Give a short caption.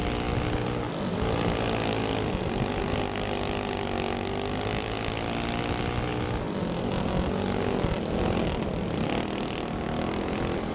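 Racing go-kart's single-cylinder clone engine heard from on board at full race pace, its pitch rising and falling again and again as it lifts into the turns and pulls out of them, under a steady rush of wind on the microphone.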